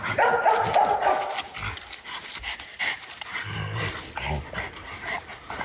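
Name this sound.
dog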